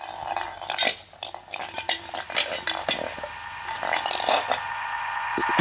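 A metal dog bowl clinking and scraping on asphalt as a puppy noses and pushes it around, in short irregular clatters.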